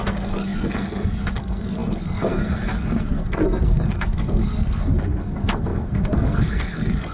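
Spinning reel being wound under load from a hooked redfin, its gears ticking with small scattered clicks, over a steady low rumble of wind on the microphone.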